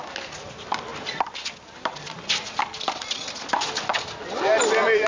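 Small rubber handball being slapped by hand and smacking off the concrete wall and court in a one-wall handball rally: a string of sharp, irregular smacks. A man's voice calls out briefly near the end.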